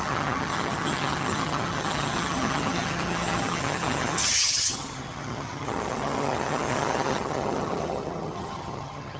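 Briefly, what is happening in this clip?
Freight train rolling past with the steady rumble and clatter of tank-car wheels on the rails.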